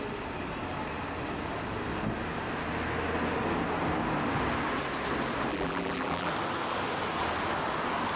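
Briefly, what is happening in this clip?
Steady rushing noise of street traffic.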